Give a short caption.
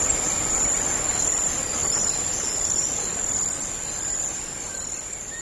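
Crickets trilling in one continuous high, steady tone.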